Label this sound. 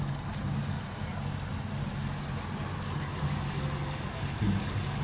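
boat engine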